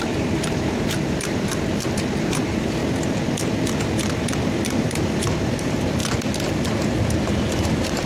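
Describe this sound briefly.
Sharp metallic clicks at an uneven pace as hand crimping pliers bend the header-plate tabs over the plastic tank of an Isuzu truck radiator, closing the tank back onto the core.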